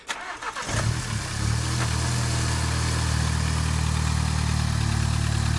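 VW Golf GTI Mk7's 2.0 TSI four-cylinder turbo engine starting about half a second in, just after its high-pressure fuel pump has been replaced with an upgraded one, then settling into a steady idle.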